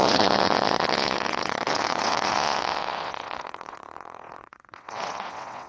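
A long human fart with a fast, buzzing flutter starts suddenly and fades gradually over about four and a half seconds. A second, shorter fart follows about five seconds in.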